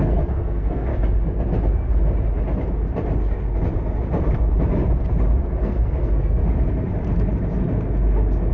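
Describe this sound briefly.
Express train coach running at speed, heard from inside at the window: a steady, loud rumble of wheels on rail with irregular sharp clicks from the wheels passing over joints and points.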